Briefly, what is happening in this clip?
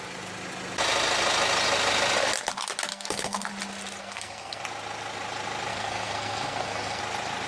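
Car engine running as the car rolls slowly over plastic toys on concrete.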